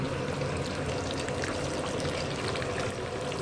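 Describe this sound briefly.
Battered shrimp deep-frying in a wok of hot oil over a gas wok burner, the oil bubbling and sizzling steadily.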